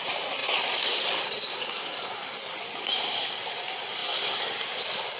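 Outdoor tree-canopy ambience: a steady high hiss of insects with scattered short bird chirps, and one sharp click about two and a half seconds in.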